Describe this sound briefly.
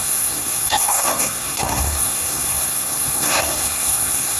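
Sliced onions frying golden brown in hot oil, a steady sizzle, with a metal slotted spoon scraping and knocking against the steel pan several times as the fried onions are scooped out.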